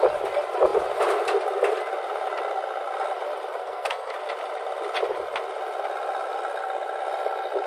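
Diesel engines of a JCB 3DX backhoe loader and an Eicher tractor running steadily while the backhoe works. There is a run of clattering about half a second to one and a half seconds in as the bucket unloads earth into the tractor's steel trolley, and a few sharp clanks of the bucket and arm around three and a half to five and a half seconds in.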